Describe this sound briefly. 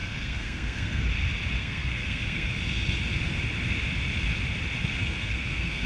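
Steady wind buffeting the microphone in paragliding flight: a continuous low rumble with a higher airy hiss over it.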